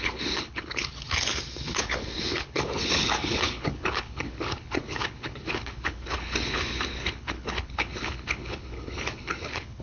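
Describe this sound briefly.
Close-miked crunchy biting and chewing of raw fruit and vegetables: a dense run of crisp crunches, with several louder bites along the way.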